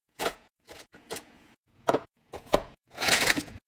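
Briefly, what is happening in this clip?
Packaged snacks being unpacked and set into clear plastic organiser bins: a run of sharp plastic clicks, taps and knocks.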